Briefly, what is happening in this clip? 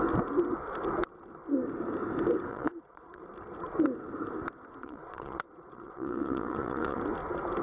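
Muffled rushing and sloshing of seawater picked up by a camera held just under the surface, with short wavering gurgles. It drops away suddenly several times.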